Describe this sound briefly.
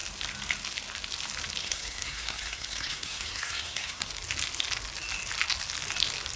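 Dry grass and scrub burning, crackling with many irregular sharp pops over a low steady rumble.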